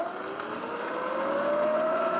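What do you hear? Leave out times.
Sur-Ron electric dirt bike pulling away.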